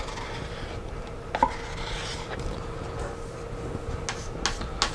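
Wooden stir stick scraping the last of the epoxy resin out of a plastic mixing cup, with a few sharp taps of the stick against the cup, most of them in the last second and a half.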